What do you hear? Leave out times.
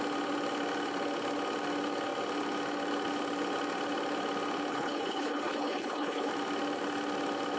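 Film projector running: a steady mechanical whir with a constant hum that does not change.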